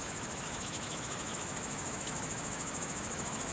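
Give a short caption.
Crickets chirring in the evening: a steady, high-pitched, fast-pulsing trill.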